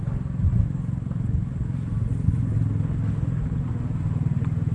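Low, steady rumble of a motor vehicle engine running, with a faint tick or two near the end.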